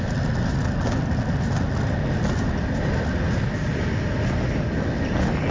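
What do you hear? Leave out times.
Steady, loud wind rush buffeting the microphone of a handlebar-mounted camera on a road bike descending at speed.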